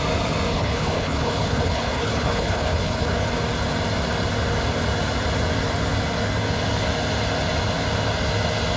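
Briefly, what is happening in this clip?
Case IH Axial-Flow combine running steadily as it harvests wheat: a constant machine hum of engine and threshing machinery with several steady tones that keep an even pitch.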